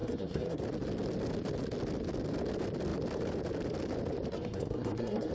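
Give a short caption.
Motorcycle ridden at steady road speed: constant wind rush on the microphone, with the engine and tyres running beneath it.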